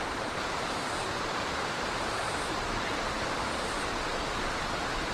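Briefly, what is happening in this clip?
Mountain stream running over rocks: a steady, even rush of babbling water.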